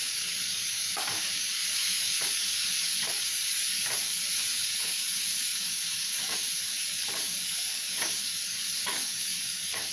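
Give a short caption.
Diced vegetables (onion, carrot, capsicum and corn) sizzling in butter and oil in a non-stick frying pan, stirred with a silicone spatula.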